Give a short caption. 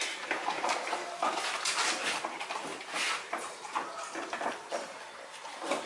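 Dog eating from a stainless steel bowl: irregular crunching and chewing with small clinks of food against the metal.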